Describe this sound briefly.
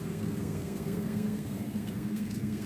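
Puffed-rice (muri) roasting machine running steadily: a motor-driven rotating drum hums and puffed rice pours out over a mesh sieve.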